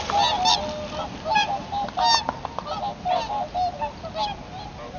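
A flock of swans calling in flight: many short calls overlapping one another, thinning out toward the end.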